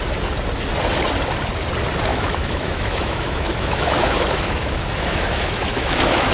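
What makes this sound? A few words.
soundscape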